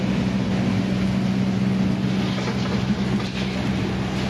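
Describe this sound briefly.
Groundnut decorticator with grader running: a steady motor hum under a dense rattling rush of pods being shelled and kernels shaken through the grader, with the patter of kernels dropping into a metal bucket.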